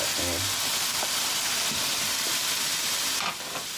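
Sliced bell peppers sizzling as they are tipped into a hot pan of fried chicken masala: a steady frying hiss with a few light knocks of a wooden spoon. A sharper knock about three and a half seconds in, after which the sizzle drops.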